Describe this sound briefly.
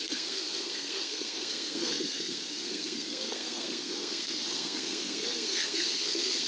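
Outdoor ambience of indistinct, murmured voices over a steady hiss.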